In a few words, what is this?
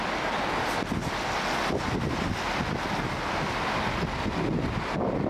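wind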